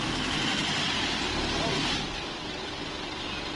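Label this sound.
truck engine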